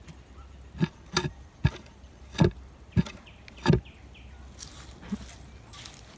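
A hand patting and packing damp soil against the edges of a wooden board, six slaps over about three seconds, the fourth the loudest.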